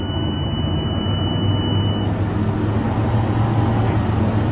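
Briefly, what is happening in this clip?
Cabin noise of an Aerospool WT9 Dynamic light aircraft in flight: a steady engine and propeller drone.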